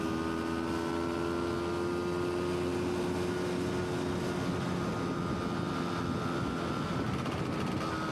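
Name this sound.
scooter engine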